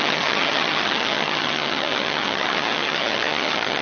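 Waterfall water rushing over rocks right at the microphone: a loud, steady rush of cascading water.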